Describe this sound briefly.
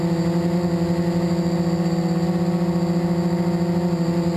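Quadcopter's electric motors and propellers buzzing at a steady pitch, heard close up from the onboard camera.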